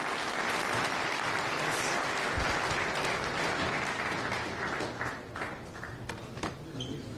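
Audience applauding, dying away about five seconds in, followed by a few light knocks near the end.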